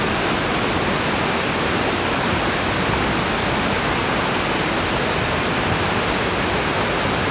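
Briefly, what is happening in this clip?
Steady rush of falling and flowing water from the Merced River at Vernal Fall.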